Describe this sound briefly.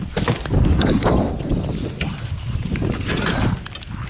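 Wind buffeting the microphone in a steady low rumble, with scattered knocks and clunks from gear being handled on the deck of a jon boat.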